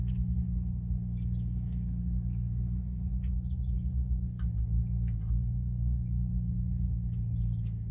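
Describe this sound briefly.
A steady low mechanical hum, like an engine or motor running nearby, with scattered small clicks and rustles of hands tearing and wrapping leafy greens and of chewing.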